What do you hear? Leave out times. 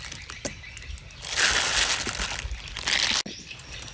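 Thin plastic food-prep glove crinkling and rustling as a gloved hand squeezes and mixes small fish pieces in a stainless steel bowl, irregular with a few louder swells.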